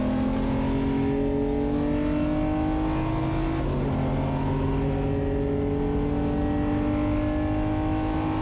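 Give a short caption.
Austin-Healey 3000's straight-six racing engine heard from inside the cabin, pulling hard through the gears.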